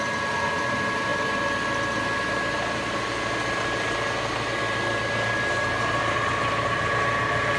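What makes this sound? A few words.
milling machine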